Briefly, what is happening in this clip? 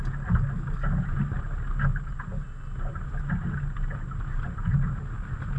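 Wind rushing over the microphone and water slapping against the hull of a small fishing boat, with frequent irregular low thumps.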